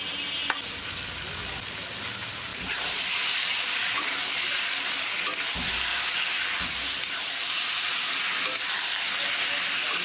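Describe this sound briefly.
Chicken pieces sizzling as they fry in a pan of spiced onion masala, a steady frying hiss.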